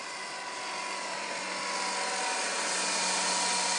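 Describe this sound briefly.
Large electric scale model helicopter (Vario SA-341/342 Gazelle) in flight.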